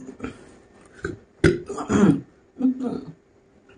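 A man burping several times after drinking a fizzy apple soda: four short burps, the longest and loudest about halfway through.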